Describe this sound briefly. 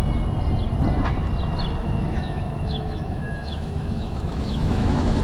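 A car driving along town streets: a steady low rumble of road and engine noise.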